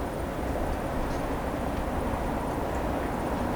Berlin: Vermessungspunkt Maybachufer / Bürknerstraße - Klangvermessung Kreuzkölln ::: 19.02.2011 ::: 03:44
Berlin, Germany, 19 February 2011